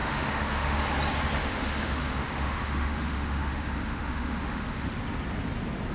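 Steady low outdoor rumble with a few faint, short high chirps scattered through it.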